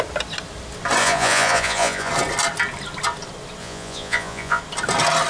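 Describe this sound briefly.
Old coolant draining out of the Honda CB500F engine's drain-bolt hole.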